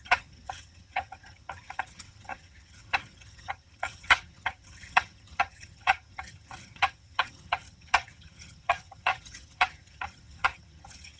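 Water buffalo grazing: a run of sharp tearing clicks, about two to three a second, as grass is pulled off in bites. They thin out near the end.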